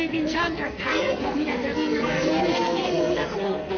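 Several people talking at once, a steady chatter of overlapping voices with no single clear speaker.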